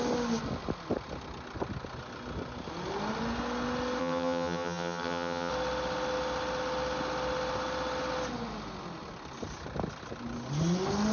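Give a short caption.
Mitsubishi Canter truck engine running and revving up to a steady higher speed to drive the UNIC crane's hydraulics while the boom and hook are worked.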